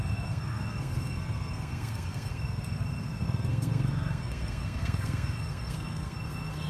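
Outdoor background sound: a steady low rumble with two thin, steady high-pitched tones above it, and a few faint brief calls or voices now and then.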